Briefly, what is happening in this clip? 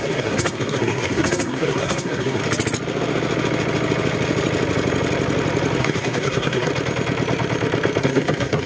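Kubota ER65 single-cylinder diesel engine running.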